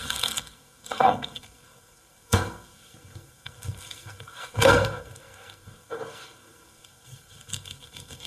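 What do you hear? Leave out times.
A knife filleting and skinning halibut on a plastic cutting board: scattered scraping, rubbing and tearing strokes as flesh is cut from the skin.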